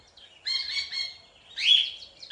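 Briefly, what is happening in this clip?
Parrots calling: a steady run of short chirps and whistled notes, broken several times by loud, harsh squawks.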